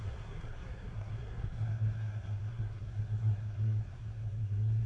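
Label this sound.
vehicle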